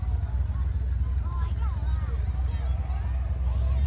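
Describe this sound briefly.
Low, steady engine rumble of slow-rolling parade vehicles: a red C3 Corvette's V8.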